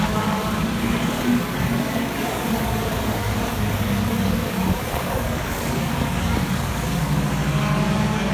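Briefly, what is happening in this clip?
Several hobby stock race cars running laps on an oval track, their engines droning steadily, with pitch rising and falling as cars pass.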